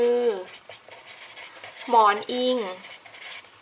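A felt-tip marker pen writing on a paper sheet, scratching in short strokes in the pauses between a woman's spoken words.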